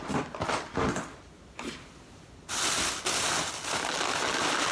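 A few light knocks as cardboard snack boxes are moved, then, about halfway through, loud continuous crinkling of plastic packaging being handled.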